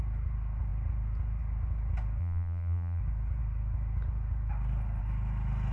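John Deere garden tractor's engine running steadily under load, a low even hum, with a few faint clicks.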